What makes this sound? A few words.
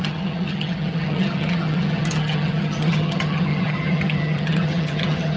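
animal calls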